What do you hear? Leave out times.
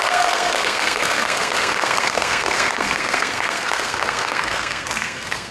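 Audience applauding.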